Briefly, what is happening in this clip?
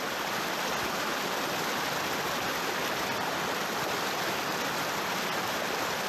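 Mountain creek running fast over rocks and fallen logs.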